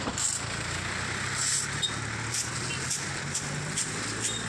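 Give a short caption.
Road traffic noise at the roadside.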